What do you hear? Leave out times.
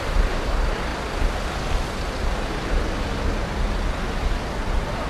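Steady rush of flowing stream water, with a low rumble of wind buffeting the microphone.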